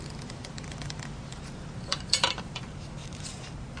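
Flat-blade screwdriver working at the rubber oil-fill plug of a Craftsman 3-ton hydraulic floor jack, pushing it aside to bleed trapped air from the hydraulic system; the tip clicks and scrapes sharply against the jack's metal a few times about two seconds in, over a faint steady low hum.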